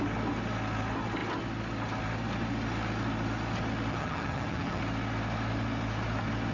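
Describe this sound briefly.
Four-cylinder Perkins diesel engine of a 1998 JCB 210S Series II backhoe loader running steadily while the backhoe arm digs.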